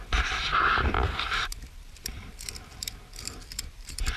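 Hand-work noises at a car's fuel filler area: a noisy stretch about a second long near the start, then scattered light clicks and scrapes.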